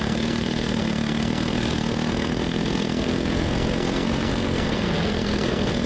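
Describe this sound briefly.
Racing kart engine running close to the microphone, its pitch holding fairly steady with slight rises and dips, over a constant hiss.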